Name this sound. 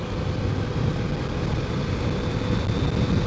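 motorcycle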